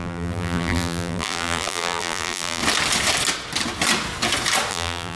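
A paper note crackling and rustling as it is pulled off a door and folded in the hands: a dense run of irregular crisp crackles from about one and a half seconds in, dying away near the end.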